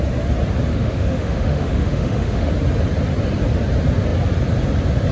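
Niagara's Horseshoe Falls: a steady, loud rush of water plunging over the brink and into the gorge, heaviest in the deep low end.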